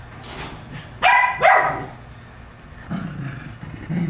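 Dog barking sharply, two loud barks about a second in after a fainter one, then a low growl near the end: a dog warning off another dog.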